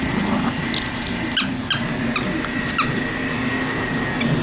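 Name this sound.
squeaky toy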